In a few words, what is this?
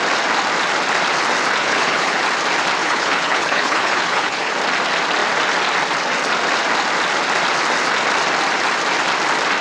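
crowd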